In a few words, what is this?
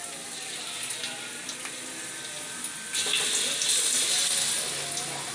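frying oil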